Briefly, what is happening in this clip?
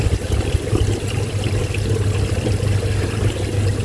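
Water sloshing and trickling in a plastic tub as a hand moves through it and scoops up a fish, over a steady low hum.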